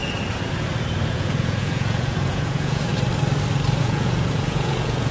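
Steady low engine rumble, like a vehicle running nearby, swelling slightly through the middle, with a brief high thin note right at the start.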